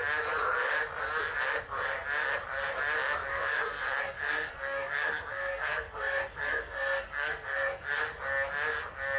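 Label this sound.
frog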